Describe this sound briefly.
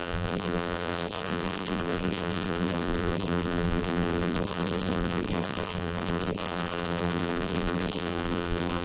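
A bicycle being ridden: irregular clicks and rattles from the bike over a steady rushing noise, with occasional low rumbles.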